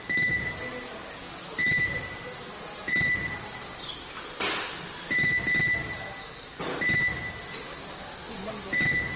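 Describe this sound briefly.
Lap-counting timing system beeping as RC cars cross the timing line: about ten short, same-pitched beeps at irregular intervals, sometimes two close together, over the whir of 1/10-scale electric touring cars on the track.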